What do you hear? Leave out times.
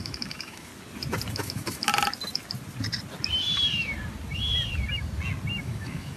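Birds calling.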